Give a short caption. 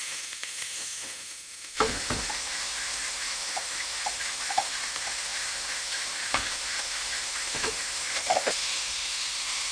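Pork shoulder rack sizzling and spitting in hot oil in a frying pan, with sharp clicks of metal tongs against the pan as the meat is handled.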